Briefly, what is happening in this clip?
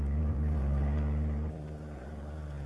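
Small single-engine propeller bush plane flying past, a steady engine-and-propeller drone.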